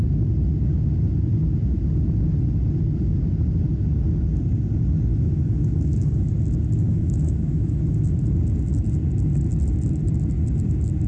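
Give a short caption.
Steady low cabin rumble of a Boeing 777-300ER climbing after takeoff: its GE90 engines and the rushing airflow heard from inside the passenger cabin. Faint, brief crackles come and go over it now and then.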